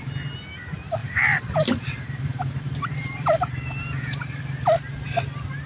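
Female grey francolin giving short, soft downward-sliding notes, four or five a second or more apart, over a steady low hum, with one sharp click a little over one and a half seconds in.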